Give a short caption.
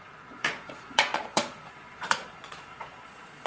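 Aluminium steamer and its domed lid clanking as noodles are loaded and the lid is set on: several sharp metal knocks.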